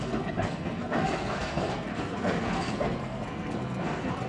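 Okayama Electric Railway tram rolling on street track, a steady running rumble with a few clacks as the wheels cross rail joints.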